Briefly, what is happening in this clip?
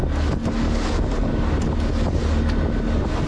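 Fishing boat's engine running steadily underway, a constant low hum, with wind buffeting the microphone.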